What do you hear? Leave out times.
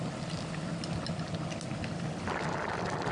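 A pot of thick papaya dal bubbling and spluttering at a rolling simmer in an iron kadai.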